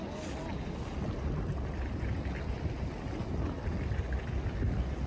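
Low, uneven rumble of wind buffeting the microphone outdoors, growing slightly louder toward the end.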